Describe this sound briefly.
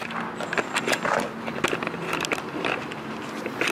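Irregular clicks, scrapes and rustles as a handheld camera is moved about and a person shifts around on the ground.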